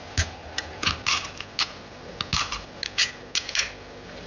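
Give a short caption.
Snap-off utility knife blade shaving wood from a pencil tip in short strokes.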